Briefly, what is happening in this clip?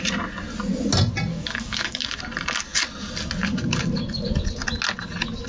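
MSR Reactor gas canister stove hissing.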